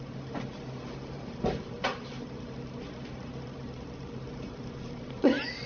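Light knocks of household things being handled, then a louder clatter near the end that fits a kitchen cupboard door opening or closing, over a low steady hum.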